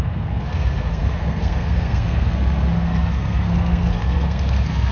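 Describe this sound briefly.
Pontoon boat's outboard motor running at low speed, a steady low hum.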